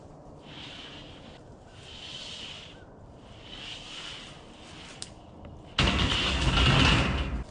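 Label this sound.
steel plate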